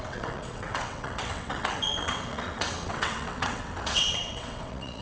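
Table tennis balls being hit and bouncing on tables in a hall, a stream of irregular sharp clicks from rallies at several tables at once, with a few short high squeaks mixed in.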